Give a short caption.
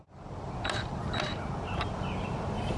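Steady outdoor background noise with a few sharp clicks.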